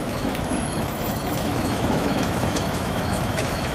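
Steady, even background noise of an outdoor night scene, with one faint tick near the end.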